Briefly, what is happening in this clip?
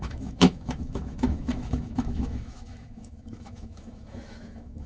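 Embers in a mud hearth being fanned by hand with a flat plastic fan: a steady low whooshing of moving air, broken by four sharp knocks.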